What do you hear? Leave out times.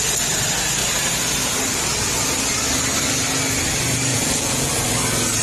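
Street traffic noise: motor vehicle engines running with a steady low hum.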